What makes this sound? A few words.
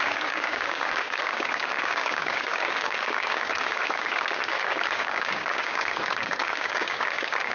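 applause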